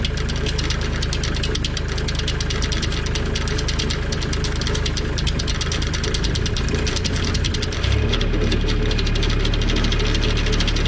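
Kubota L2502 tractor's three-cylinder diesel engine running with a steady clatter while the newly hooked-up rotary tiller is tried out for the first time. About seven and a half seconds in, the engine note changes and gets slightly louder.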